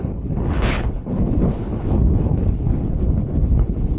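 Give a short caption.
Wind buffeting the camera's microphone: a loud low rumble that rises and falls with the gusts.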